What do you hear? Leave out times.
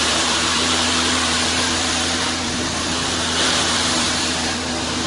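Hot-water extraction carpet-cleaning wand being drawn across carpet tiles: steady vacuum suction with a spray hiss and a steady low hum underneath.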